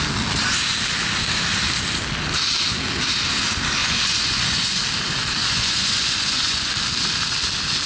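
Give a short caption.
Steak searing in a small cast-iron skillet over a wood campfire: a steady loud sizzle, with the fire beneath crackling.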